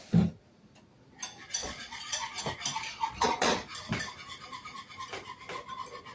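Dishes and metal utensils clinking and clattering as food is worked at the kitchen counter, with one louder knock about half a second in.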